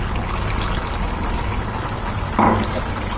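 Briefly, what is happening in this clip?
Gravy simmering in a nonstick pan on a gas stove: a steady low bubbling with a few sharp clicks and knocks.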